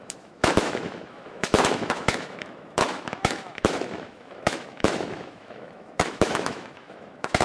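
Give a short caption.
Fireworks going off: a rapid, irregular string of loud bangs and cracks coming in clusters, each with an echoing tail.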